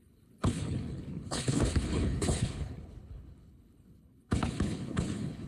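Aerial firework shells fired from mortar racks close by, in two volleys. The first is a sharp report under a second in, followed by two more cracks. The second is a quick run of three reports past the middle. Each volley trails off in a rumbling echo.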